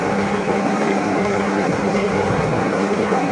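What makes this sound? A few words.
stand mixer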